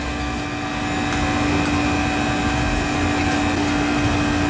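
Steady ventilation hum carrying one constant droning tone, with a few faint clicks over it.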